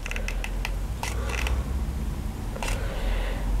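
Light plastic clicks of a hot glue gun's trigger and feed being squeezed several times, most in the first second and a half and one more near three seconds; the gun is not feeding glue properly. A low steady hum runs underneath.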